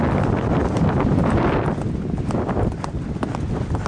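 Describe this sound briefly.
Hoofbeats of a horse galloping across grass on a cross-country course, heard from the rider's helmet, in a quick steady rhythm over a rumble of wind on the microphone.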